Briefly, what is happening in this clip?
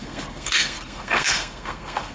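Sheets of paper rustling and shuffling as a stack of school papers and coloring pages is leafed through and sorted by hand, in short irregular swishes.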